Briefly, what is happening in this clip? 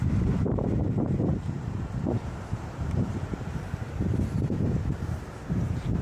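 Wind buffeting a mobile phone's microphone in irregular gusts.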